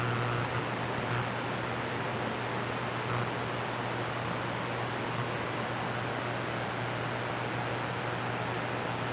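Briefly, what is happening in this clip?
CB radio receiver putting out loud, steady static hiss with a low hum underneath, the noise of a band open to long-distance skip while a signal holds the meter up.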